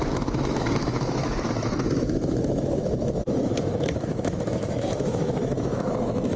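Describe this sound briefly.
Skateboard wheels rolling steadily over concrete pavers, a continuous rough rumble, with a couple of sharp clacks as the wheels cross joints in the paving.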